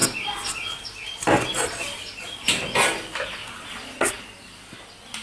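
A few light knocks and clicks from a circuit board being handled and turned over, the sharpest about one and a half seconds in and again near the end.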